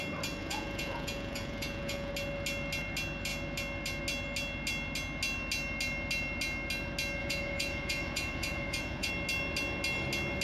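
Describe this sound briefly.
CRRC Ziyang CDD6A1 diesel-electric freight locomotive approaching at low speed and running past, its diesel engine running steadily.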